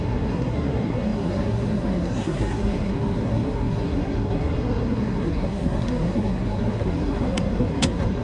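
A car driving, heard from inside the cabin: a steady low rumble of engine and tyres on the road. A few short sharp clicks come near the end.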